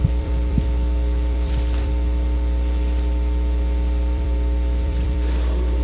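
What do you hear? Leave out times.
Steady electrical mains hum with several steady tones, with a few faint rustles and soft knocks as the pages of a Bible are turned.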